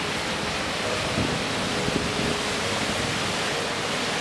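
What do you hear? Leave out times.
Sea surf breaking and washing over rocks, a steady dense wash of water noise.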